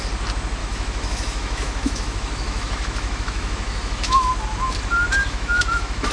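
Steady low drone of a truck's diesel engine heard inside the cab, with a person whistling a short tune of about ten quick notes in the second half.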